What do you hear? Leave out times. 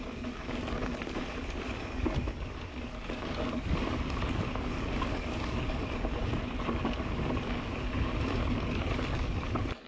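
Mountain bike riding noise: wind rushing over the camera microphone and the tyres rolling over a gravel track, with a few sharp knocks from bumps.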